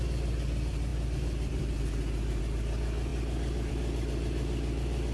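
A 1974 Ford F250's V8 engine idling steadily as it warms up on its first run of the year.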